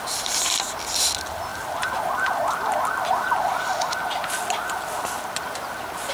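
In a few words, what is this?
siren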